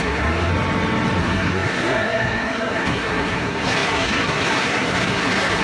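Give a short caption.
Automatic horizontal baler's hydraulic power unit running with a steady, many-toned hum and faint clicks.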